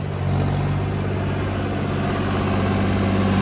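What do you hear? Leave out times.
Modified tractor's diesel engine running as it drives over loose dirt, mostly steady.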